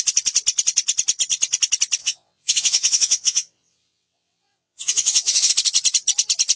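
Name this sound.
sparrow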